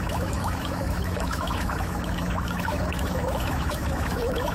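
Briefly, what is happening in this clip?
Small running water trickling and gurgling steadily, with many little splashes over a low, steady rumble.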